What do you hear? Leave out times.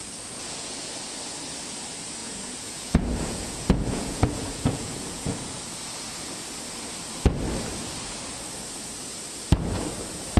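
Aerial firework shells bursting.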